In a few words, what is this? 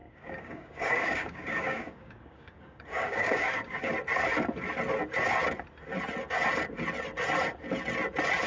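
hand plane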